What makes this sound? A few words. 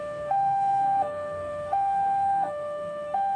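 level crossing siren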